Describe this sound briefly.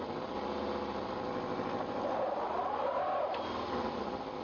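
Subaru Forester's flat-four engine revving up under load as the five-speed manual car, with its viscous-coupling centre differential, tries to pull itself forward in a traction test.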